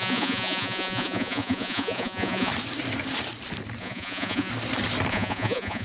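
Rustling and crackling of dry leaves, twigs and branches as people push through undergrowth, with many small snaps and crunches.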